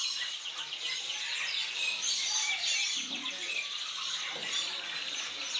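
Many caged birds chirping and squealing at once, a continuous high-pitched chatter of rapid, overlapping calls.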